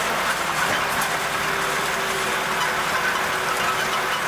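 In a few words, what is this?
tractor engine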